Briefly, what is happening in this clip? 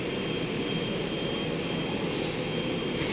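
Heavy machinery running in a large concrete hall: a steady rumble with a thin, steady high whine above it, and three louder bursts of hiss.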